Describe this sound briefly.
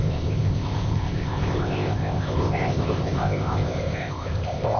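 An engine idling steadily with a low drone, under the chatter of people standing around.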